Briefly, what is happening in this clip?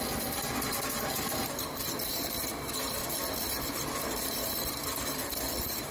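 Hankook CNC lathe turning an alloy cast steel coupling: continuous cutting noise with many small crackling ticks of chips breaking off the insert.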